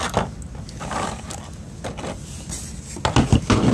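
Handling noise from toy packaging: a clear plastic blister tray rustling and crinkling on a tabletop, with a few sharp plastic knocks a little past three seconds in, the loudest sounds.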